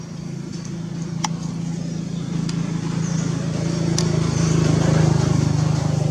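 A motor vehicle's engine running, its low steady hum growing louder to a peak about four and a half seconds in and then easing off, like a vehicle passing. A few faint sharp ticks sound over it.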